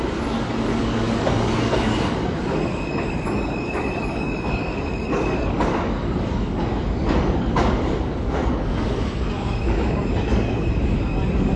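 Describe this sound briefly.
R160 subway train running through the station.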